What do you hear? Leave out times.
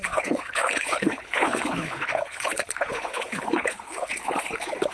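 Shallow muddy pond water sloshing and splashing as a person wades through it and gathers a fishing net.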